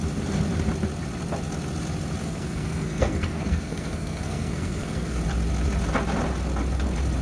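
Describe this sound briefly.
Tracked demolition excavator's diesel engine running steadily while its hydraulic jaws break up a concrete-block wall, with irregular cracks and thuds of concrete and rubble falling.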